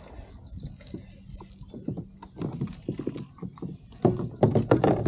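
Quick, irregular hollow knocks and clatter of fishing gear being handled aboard a kayak, growing louder and busier over the last second or so.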